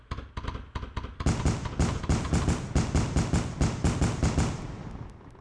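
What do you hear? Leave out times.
Fireworks going off.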